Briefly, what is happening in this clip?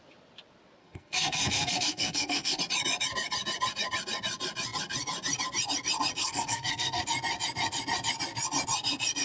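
A CBN sharpening stone on a KosiM guided-rod sharpener is stroked rapidly back and forth along the edge of a dull VG-10 steel knife, a steady scraping of abrasive on steel.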